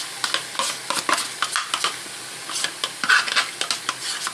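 Crème fraîche being scraped out of a plastic tub into a stainless saucepan, with irregular sharp clicks and taps of the utensil against the tub and the pan.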